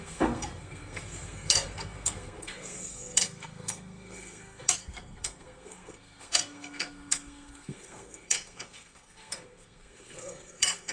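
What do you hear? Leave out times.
Irregular sharp metallic clicks and clinks of tools against the Mahindra Scorpio mHawk engine's bottom end as the crankshaft is turned over by hand to check the timing.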